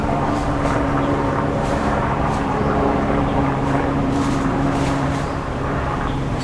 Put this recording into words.
Aircraft flying through, Rode NT4+Zoom H4n